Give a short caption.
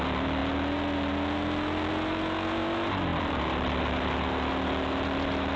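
Shineray XY250STXE quad engine running under way over a loud steady rush of noise.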